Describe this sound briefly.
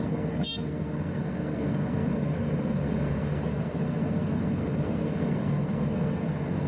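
Kubota tracked combine harvester's diesel engine running steadily under load as the machine crawls through deep, soft mud.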